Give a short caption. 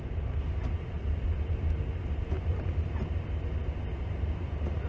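Steady low rumble of a car driving slowly on a snow-covered road, tyre and engine noise heard from inside the cabin, with a few faint clicks.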